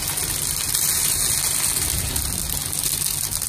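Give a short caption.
Thin dosa batter sizzling on a hot tawa as the back of a ladle spreads it in circles: a crackling hiss that slowly fades.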